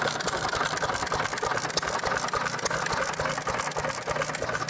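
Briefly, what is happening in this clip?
1923 Witte 1½ hp single-cylinder hit-and-miss gas engine running steadily.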